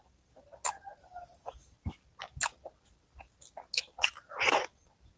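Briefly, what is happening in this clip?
Close-miked eating sounds of someone chewing spiced boiled eggs and rice by hand: wet chewing, lip smacks and sharp mouth clicks, coming irregularly.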